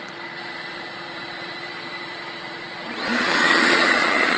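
Steady drone of the extractor's Lamb vacuum motors pulling through a long hose. About two and a half seconds in, the Mytee Airhog inline vacuum booster is switched on and its motors spin up with a rising whine, and the sound gets much louder.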